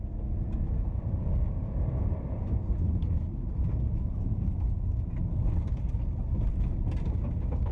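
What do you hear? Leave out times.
Fiat Toro Volcano pickup with its 2.0 four-cylinder turbodiesel, heard from inside the cabin as it gathers speed on a dirt road: a steady, heavy low rumble of tyres and running gear on the unpaved surface, with the engine beneath it and occasional sharp ticks.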